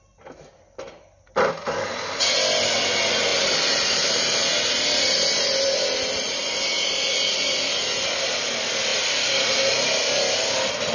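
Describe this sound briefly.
Power saw cutting on a building site. A few knocks come first.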